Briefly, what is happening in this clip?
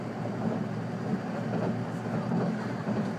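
Passenger car of a 485-series electric train running at speed, heard from inside the cabin: a steady rumble of wheels on rail, with irregular clacks over rail joints and a few louder surges.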